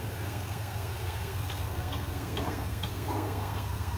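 Pressure washer spraying a car's wheel: a steady low machine hum under the hiss of the water jet. Light ticks come about twice a second from about a second in.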